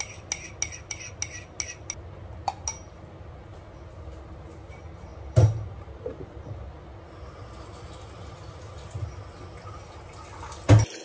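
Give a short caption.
Kitchen handling sounds: cups, dishes and cutlery clinking and knocking, with liquid being poured.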